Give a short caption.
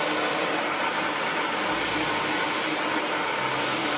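Drill press and the vacuum on its dust-extraction pipe running steadily while holes are bored in a wooden block, a dense even whoosh with a low hum.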